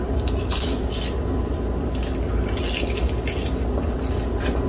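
A person chewing food with faint wet mouth sounds: a handful of short, irregular smacks and clicks over a low, steady room hum.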